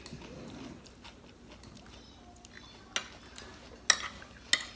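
Fork and spoon clinking against a plate of salad: a few sharp separate clinks in the second half, between quieter sounds of chewing crunchy turnip salad.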